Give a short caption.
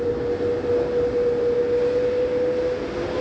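Boeing 787-9 jet engines, Rolls-Royce Trent 1000 turbofans, running steadily with a held tone while the airliner sits on the runway.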